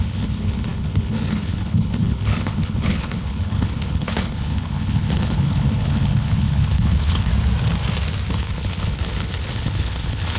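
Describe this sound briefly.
Beef teriyaki skewers and chicken wings sizzling on a grill over a hickory and maple wood fire: a steady hiss with scattered sharp pops and crackles from the fire.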